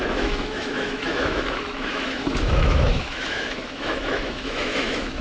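Mountain bike riding along dirt singletrack: wind rushing over the action camera's microphone, with tyre and trail noise. There is a heavy low buffet about halfway through.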